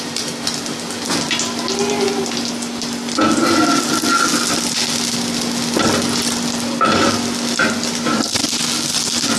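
Egg-dipped bread slice shallow-frying in oil on a tawa, a quiet steady sizzle. A few light knocks sound through it, and the sizzle briefly grows louder and brighter about eight and a half seconds in, as when the slice is turned over.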